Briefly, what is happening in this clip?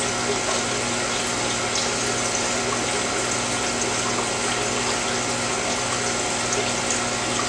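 Aquarium sponge filters' air-lift tubes bubbling, a steady splashing water noise at the surface, with a steady low hum underneath.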